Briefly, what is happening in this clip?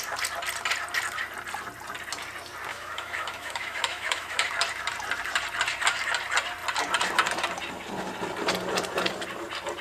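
Wire whisk beating a thick milk sauce in an enameled cast iron pot: fast wet slopping and the wires scraping the pot.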